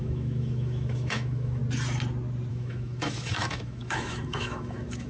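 Metal tongs clicking and clinking against the grill grates and a metal sheet tray as smoked bones are lifted off the grill, with several sharp separate clicks, over a steady low hum.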